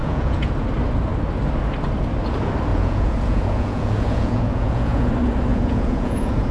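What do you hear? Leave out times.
Wind buffeting the microphone of a camera on a moving bicycle, over steady road and tyre noise, with scattered sharp clicks and rattles.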